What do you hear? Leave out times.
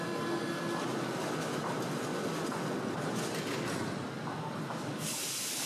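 Paris Métro train pulling out of the platform, a steady running rumble.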